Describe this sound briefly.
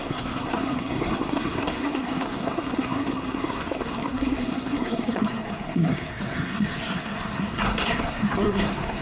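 Steady rush of running water.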